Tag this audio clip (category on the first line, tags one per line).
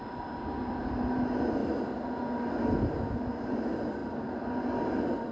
Sound effects > Vehicles
Tampere
embedded-track
passing-by
moderate-speed